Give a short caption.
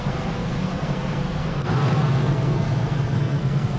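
Portable spot cooler running.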